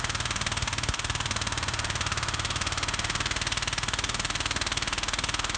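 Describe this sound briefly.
Single-cylinder diesel engine of a Vietnamese công nông farm truck chugging hard under load as it crawls up a muddy slope with a full load of coffee sacks.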